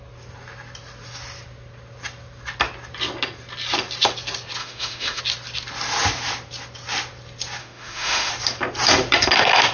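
A cat rubbing her head and body against a corrugated cardboard scratcher: irregular scraping rustles that grow louder and busier, loudest near the end.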